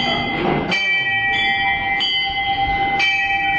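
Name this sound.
bell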